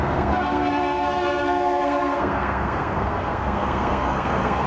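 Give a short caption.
Steady noise of trucks and cars passing on a highway, with engine drone and tyre noise.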